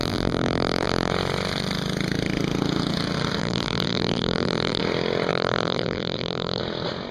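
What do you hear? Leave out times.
Small single-cylinder four-stroke go-kart engines running hard and revving up and down.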